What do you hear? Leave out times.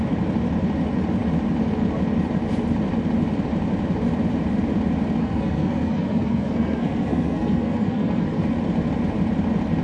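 Steady drone inside the rear of a 2011 NABI 416.15 (40-SFW) transit bus, from its Cummins ISL9 diesel engine and ZF Ecolife 6AP-1400B automatic transmission, with no clear change in pitch or level.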